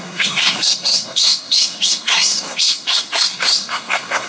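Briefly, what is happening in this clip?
Infant macaque screaming.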